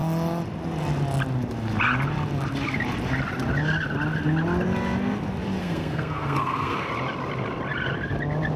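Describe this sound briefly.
Honda Civic hatchback's four-cylinder engine revving up and down through the corners of a tight slalom, its pitch rising and falling several times. Tyres squeal in several bursts.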